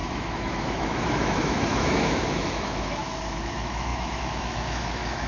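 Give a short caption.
Tractor's diesel engine working hard as it pushes a beached fishing boat into the surf.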